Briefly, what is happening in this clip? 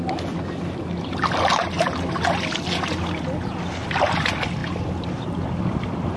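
Legs wading through shallow, muddy pond water.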